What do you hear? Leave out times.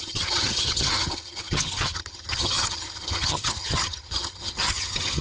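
Metal-detecting hand digger stabbing and cutting into dry grass and hard soil: repeated crunching, scraping and rustling with many sharp stabs.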